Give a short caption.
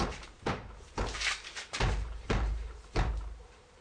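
Hands pressing and knocking a new outer window trim strip into place along the top edge of a BMW E39 front door.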